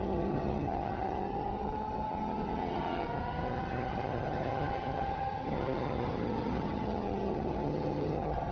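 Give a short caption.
BMW S1000RR inline-four sportbike engine through an SC Project exhaust, pulling under load at highway speed.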